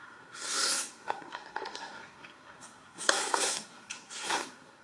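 A person eating instant noodles with chopsticks: several short, hissy slurps with small wet mouth clicks and chewing between them.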